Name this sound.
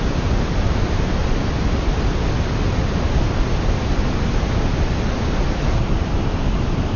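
pink noise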